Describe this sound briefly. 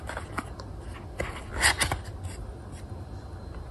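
Rigid cardboard gift box being opened and handled: the lid lifting off and the cardboard scraping and tapping, in a string of short, scattered rustles and knocks.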